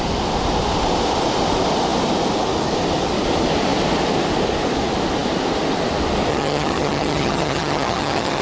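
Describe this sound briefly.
Water pouring over a low-head dam spillway: a steady rushing.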